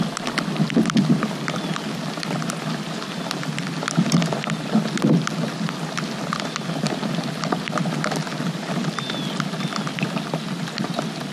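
Steady rain, with irregular sharp ticks of individual drops striking.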